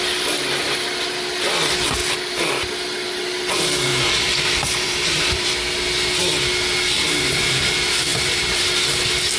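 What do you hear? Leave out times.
Vacuum cleaner running with a steady whine while its hose nozzle is worked over a car's footwell carpet. Irregular knocks and scrapes come as the nozzle bumps and drags across the floor.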